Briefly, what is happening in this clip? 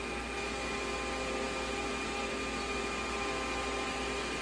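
CNC router spindle cutting a wooden panel with the dust collection running: a steady whine and hiss with several held tones.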